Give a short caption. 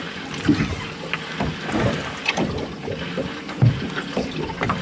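Water lapping and slapping against a small boat's hull, with scattered short knocks and splashes.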